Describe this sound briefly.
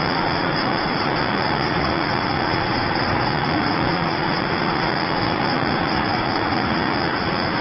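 Crickets chirring in a steady, continuous high trill, with a few faint taps.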